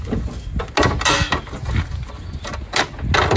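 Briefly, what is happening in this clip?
Ratchet tie-down strap being released.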